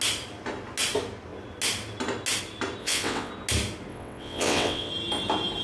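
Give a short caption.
A series of sharp metal clanks and knocks from an aluminium wok and cooking utensils being handled on a gas stove.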